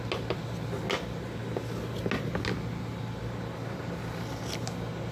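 Plastic toys being handled on a tabletop: scattered light clicks and knocks, the loudest about two seconds in, over a steady low hum.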